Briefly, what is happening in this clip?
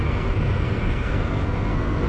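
Bajaj Pulsar NS160's single-cylinder four-stroke engine running under way at road speed, about 70–90 km/h. Its note holds steady for stretches and shifts in pitch a few times as the throttle and gears change.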